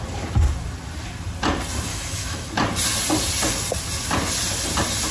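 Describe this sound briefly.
Clatter of plates, a spoon and pans being handled.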